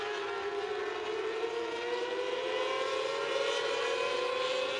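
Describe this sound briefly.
Winged mini sprint cars racing on a dirt oval.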